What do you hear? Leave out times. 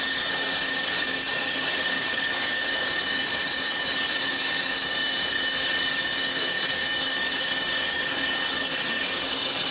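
1984 OM TM2-10N CNC lathe running under power.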